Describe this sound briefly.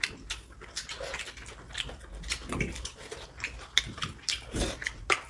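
Several people chewing and eating: faint, scattered small clicks, smacks and crunches of chewing, with chopsticks tapping now and then.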